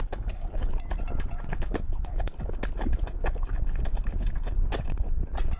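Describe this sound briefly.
Close-miked mouth sounds of eating braised soft-shelled turtle: sucking, slurping and chewing on the meat and skin, with many rapid smacking clicks.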